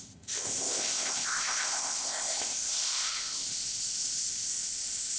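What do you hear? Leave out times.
Hypertherm plasma cutter on a CNC table cutting 16-gauge mild steel with a loud, steady hiss.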